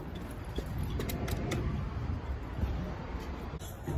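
Low rumbling noise and handling noise from a phone being moved about, with a few light clicks or jingles about one and a half seconds in.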